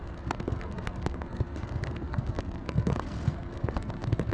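Heavy rain falling, with many sharp, irregular drop hits close to the microphone and a faint steady hum underneath.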